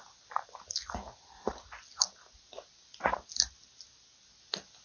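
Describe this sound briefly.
Close-miked mouth sounds of someone chewing a mouthful of soft donut washed down with milk: a series of irregular wet clicks and smacks.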